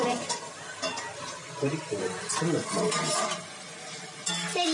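Metal spatula clinking and scraping against an iron kadai and its steel lid as the lid is lifted and chopped chicken is stirred, with a light sizzle of frying.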